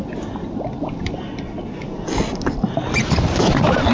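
A few light clicks and handling sounds, then water splashing from about three seconds in as a hooked snapper is brought to the surface beside the jetski.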